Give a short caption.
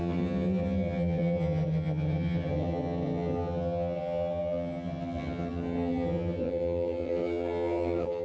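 2015 Yamaha R1 race bike's inline-four engine at full throttle, pitch climbing with sudden drops at each quick upshift.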